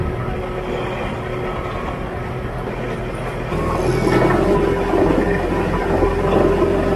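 Vermeer RTX450 ride-on trencher's diesel engine running steadily; about three seconds in it gets louder and holds a stronger, steady drone.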